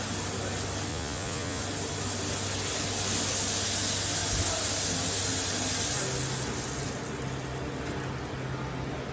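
Coffee roastery machinery running: a steady low hum that steps up slightly in pitch about five and a half seconds in, under a rushing air hiss that swells in the middle and fades near the end.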